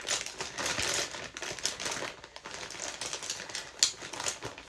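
Rapid small clicks and clattering of makeup brushes and plastic makeup items being rummaged through while searching for a dual-ended brush, with one sharper click about four seconds in.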